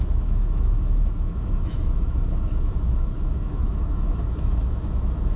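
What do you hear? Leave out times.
A car driving along a paved road, heard from inside the cabin: a steady low rumble of engine and road noise.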